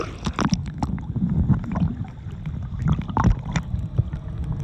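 Sea water heard through a phone microphone held underwater: a dull, muffled low rumble of moving water with scattered bubbly gurgles and crackles, a cluster near the start and another a little past three seconds in.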